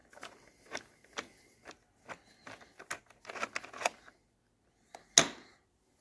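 Socket wrench with a 10 mm socket and extension clicking as it unscrews a bolt, about two clicks a second with a quicker run of clicks around three seconds in. A sharper single knock comes about five seconds in.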